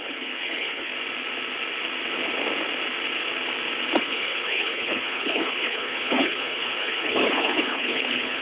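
Steady radio-channel hiss from the Soyuz spacecraft's air-to-ground audio downlink during the third-stage burn, with a few faint clicks and crackles, the sharpest about halfway through.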